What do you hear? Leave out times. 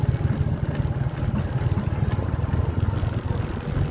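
Motorcycle engine running steadily under way, with wind noise over it.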